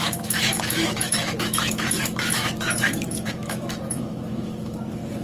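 Small wire whisk beating milk powder into milk and ghee in an aluminium kadhai: quick, irregular clicks and scrapes of the wire on the pan. They grow sparser after about three seconds, over a steady low hum.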